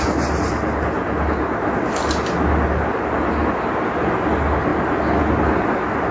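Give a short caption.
White ceiling fan running at speed.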